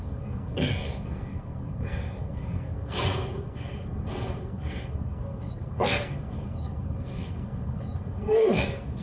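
A man's sharp, forceful breaths pushed out with each push-up, four of them spaced a couple of seconds apart. The last is the loudest, a grunt that falls in pitch.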